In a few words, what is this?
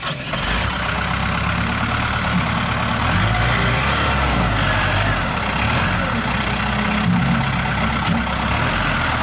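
tractor engine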